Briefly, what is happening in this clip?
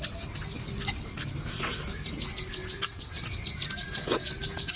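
Close-up eating of noodle soup: slurping and chewing, with many short clicks of a spoon and chopsticks against a ceramic bowl. Chirping goes on behind it.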